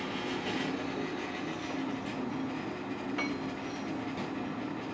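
Ridgid drill press running, its bit drilling holes in steel armor plates. A steady motor hum under the cutting noise, with one sharp click about three and a half seconds in.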